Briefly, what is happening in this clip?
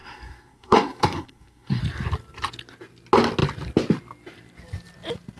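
A partly filled plastic water bottle flipped and landing, with a few sharp knocks and the crinkle of the plastic bottle being handled.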